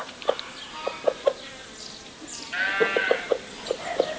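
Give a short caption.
Farmyard animals: hens clucking in short repeated notes.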